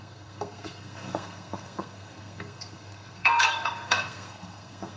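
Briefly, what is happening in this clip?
Wooden spatula stirring thick chicken masala in a metal kadai, scraping and knocking against the pan.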